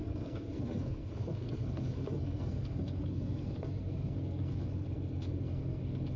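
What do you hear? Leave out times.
Vehicle engine running steadily on a rough dirt trail, with scattered knocks and rattles from the bumps.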